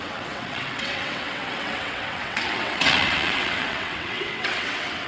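Sharp knocks of ice hockey play, puck and sticks against the boards and ice, echoing around the arena: several, the loudest about two and a half seconds in. Spectators talk underneath.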